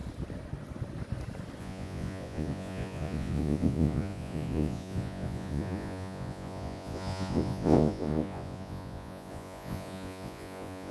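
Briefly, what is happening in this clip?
Town street ambience: road traffic going by.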